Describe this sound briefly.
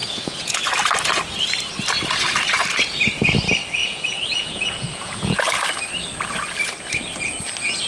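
Small birds chirping and calling.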